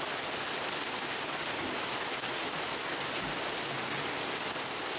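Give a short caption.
Marble-sized hail falling with rain onto a concrete driveway: a dense, steady hiss of countless small impacts.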